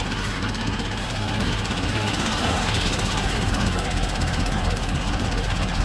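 Claas Tucano 580 combine harvester running while parked: a steady engine drone with machinery hum, growing a little louder about one and a half seconds in as the sound comes from inside the machine near its rotor.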